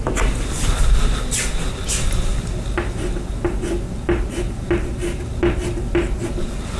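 Chalk drawing on a blackboard: a string of short scratching strokes and taps as lines are drawn.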